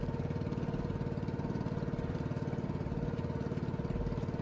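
Small boat engine of an outrigger boat running steadily under way, its firing pulses even and unbroken, with water splashing against the hull and outrigger floats.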